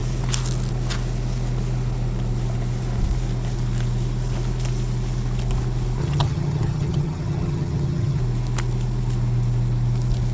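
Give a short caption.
A motor running with a steady low drone, with a few light clicks and knocks over it.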